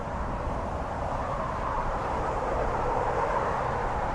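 Steady hum of road traffic on a highway bridge, tyre and engine noise, swelling a little about three to four seconds in as a vehicle passes.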